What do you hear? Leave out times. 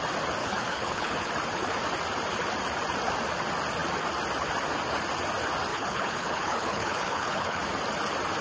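Small rocky stream tumbling over stones in shallow white-water runs: a steady, even rush and splash of water.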